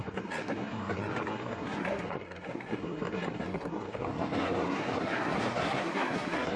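Expedition Everest roller coaster train running along its track, heard from on board: a steady rumble of wheels on the rails with wind rushing over the microphone.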